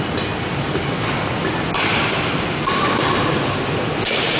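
Badminton rackets striking a shuttlecock in a rally: a few sharp hits about a second apart in the second half, ringing briefly in a large hall.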